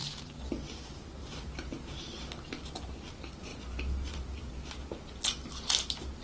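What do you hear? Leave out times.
Close-miked chewing of soft bread, with wet mouth clicks and smacks scattered throughout over a steady low hum.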